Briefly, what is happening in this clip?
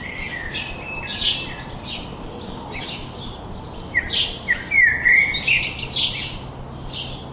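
Songbirds chirping and singing.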